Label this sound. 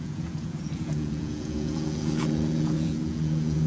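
vehicle engine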